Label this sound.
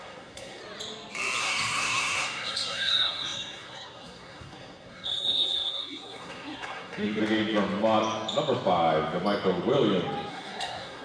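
buzzer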